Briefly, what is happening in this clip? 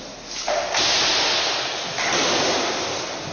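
Rattan sticks striking a shield and armour in an exchange of blows.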